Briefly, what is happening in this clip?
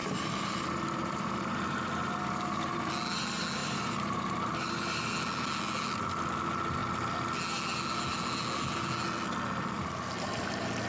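Boat's outboard motor running steadily at trolling speed.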